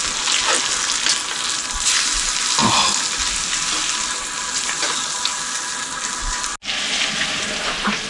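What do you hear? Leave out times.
Panfish fillets sizzling in a hot metal skillet, with the scrape and clink of a slotted metal spatula moving them around the pan.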